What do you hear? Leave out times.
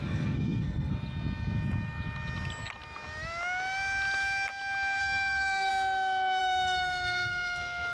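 Radio-controlled model powered glider's motor and propeller whining steadily in flight, with a low rumble underneath.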